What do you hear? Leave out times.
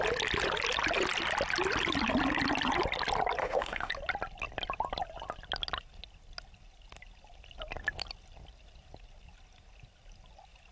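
Mountain stream water heard through an underwater camera housing.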